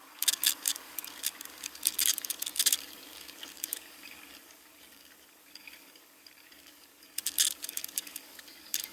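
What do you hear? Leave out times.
Irregular clicking and rattling from the bicycle and its handlebar camera mount jolting over the road surface, over a steady hum of tyre and road noise.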